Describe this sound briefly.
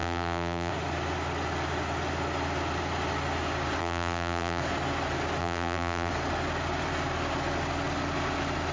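Heavy diesel engine of earthmoving machinery running with a steady low drone, with small shifts in load now and then.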